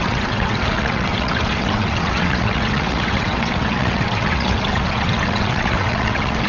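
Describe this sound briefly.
Water of a small artificial backyard stream running steadily.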